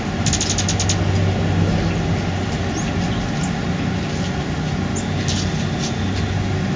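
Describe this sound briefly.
Oregon dark-eyed juncos calling: many short, high, thin chip notes, some sliding downward, with several brief fast trills.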